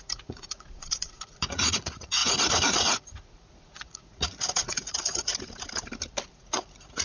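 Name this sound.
knife sharpening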